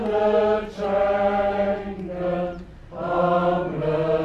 clervaux, procession walk
Outside on the town streets. A choir walking by at the Mother Gods Procession day.
Clervaux, Prozessionsweg
Draußen auf der Straße. Ein Chor geht vorbei am Tag der Muttergottesprozession. Aufgenommen von Pierre Obertin im Mai 2011.
Clervaux, procession
En extérieur, dans les rues de la ville. Une chorale marchant le jour de la procession de la Vierge. Enregistré par Pierre Obertin en mai 2011
Project - Klangraum Our - topographic field recordings, sound objects and social ambiences